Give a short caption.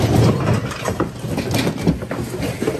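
Hands rummaging through a packed bin of secondhand goods and pulling out a fabric child carrier with a folding frame: fabric rustling with irregular knocks and clatters of hard parts, over a steady low hum.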